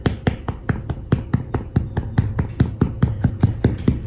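A hand patting a miniature dachshund's back through a fleece blanket in quick, even pats, about five a second, to burp her after a meal.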